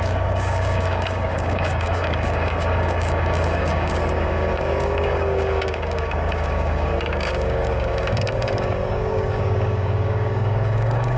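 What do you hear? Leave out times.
A UTV (side-by-side) engine running under way on a dirt trail, with clicks and rattles from the rough ground.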